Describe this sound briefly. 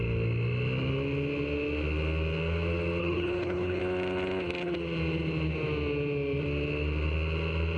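Single-cylinder four-stroke engine of a YCF 125cc pit bike, heard close up on board, revving hard through a lap: the pitch climbs on each straight, drops with a quick break at each gear change, and falls away as the bike slows into corners.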